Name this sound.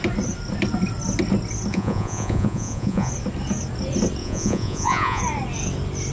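cricket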